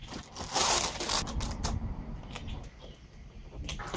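Plastic bag crinkling and rustling as it is pulled off a lawn mower's engine, loudest in the first second and a half and then fading, with a couple of sharp crackles near the end.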